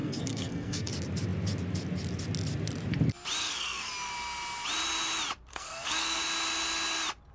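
Cordless drill boring a hole through a thin painted steel strip in three short runs. The first run drops in pitch as the motor loads, and the next two hold a steady whine. Before the drilling comes a stretch of steady noise with faint clicks.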